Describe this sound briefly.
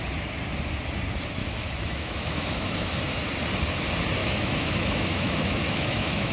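Ocean surf breaking on a rocky reef and washing in over the rock ledges and cobbles, a continuous rush with wind rumbling on the microphone.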